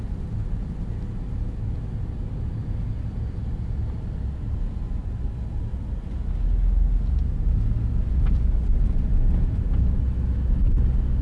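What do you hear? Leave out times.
Car driving along a road: a steady low rumble of engine and tyre noise.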